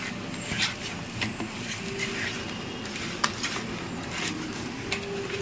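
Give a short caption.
Bare hand mixing spice powders into raw fish pieces on a plate: soft, scattered wet smacks and small clicks as the pieces are turned and rubbed.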